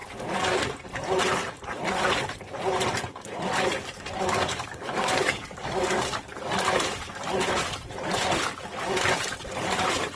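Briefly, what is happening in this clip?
Whirlpool Cabrio top-load washer washing a load in deep water.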